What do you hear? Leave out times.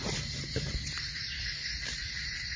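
Steady chorus of insects droning at several high pitches.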